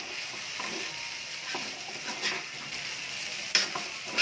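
Crab-paste fried rice sizzling in a pan while a spatula stirs and scrapes it, several strokes over the steady hiss, the loudest two near the end.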